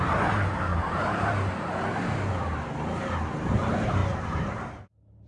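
Classic air-cooled Porsche 911 flat-six running hard as the car moves off on a snowy road, with a dense rushing engine and tyre sound that cuts off abruptly about four and a half seconds in.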